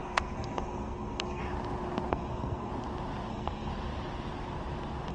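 Rain and wind on the microphone of a head-mounted GoPro: a steady low rumble and hiss with a faint steady hum underneath, broken by a few sharp ticks.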